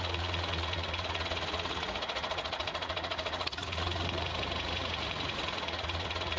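Tractor engine running steadily with a fast, even knock.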